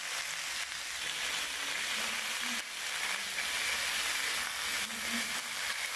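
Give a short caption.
Salmon steaks and heads pan-frying in hot oil with onions and ginger: a steady sizzle, with occasional light knocks and scrapes of metal tongs turning the pieces in the pan.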